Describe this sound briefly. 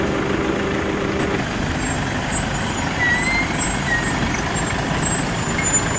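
Vehicle engines running slowly in a queue on a dirt road.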